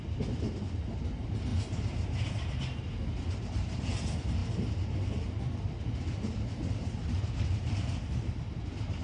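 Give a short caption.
A long rake of DB Cargo UK MMA open box wagons rolling past at close range: a steady rumble with the wheels clacking over the rail joints again and again.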